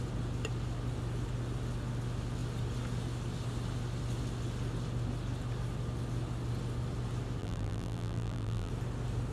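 Steady low hum with an even background hiss of room noise, and a single faint click about half a second in.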